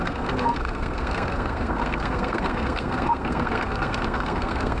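Hail and rain striking a car's roof and windshield, heard from inside the cabin as a dense run of small ticks over a low rumble of the car.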